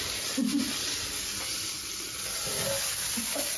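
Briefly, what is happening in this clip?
Khachapuri frying in a pan, a steady sizzle, with several sharp knocks and clatters of the frying pan and its lid as the pan is handled and the flatbread turned.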